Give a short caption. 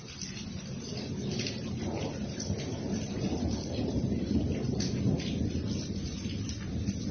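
Steady rain hissing and pattering.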